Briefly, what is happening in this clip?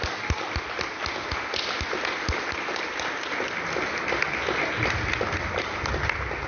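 A small audience applauding steadily, the single claps of nearby hands standing out.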